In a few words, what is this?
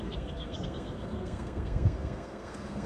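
bird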